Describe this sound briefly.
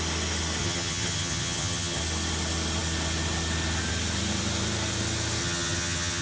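Tormach PCNC 770 CNC mill's spindle running at about 4,500 RPM as a four-flute carbide end mill cuts quarter-inch steel plate, with the steady hiss of a Fog Buster coolant mister.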